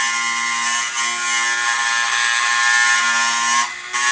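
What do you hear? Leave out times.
Dremel rotary tool running with a steady whine.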